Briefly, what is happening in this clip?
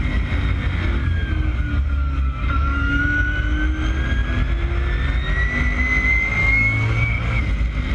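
Street stock race car's engine at racing speed, heard from the cockpit.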